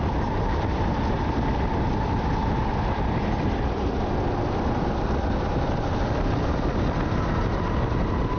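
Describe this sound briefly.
Sodi SR5 rental go-kart engine running hard at racing speed, its pitch wavering a little up and down through the corners. It sits over a constant rumble of wind and road noise.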